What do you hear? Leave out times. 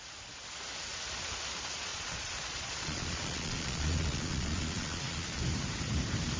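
Torrential rain pouring down on pavement, with water sheeting off a roof edge, as a steady hiss.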